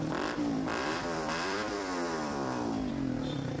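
Motorcycle fitted with a modified open-pipe ('bora-bora') muffler being revved loudly. The engine pitch climbs, peaks twice in quick succession, then slowly falls back over the last two seconds. This loud, unmuffled note is what marks the illegal modified exhaust.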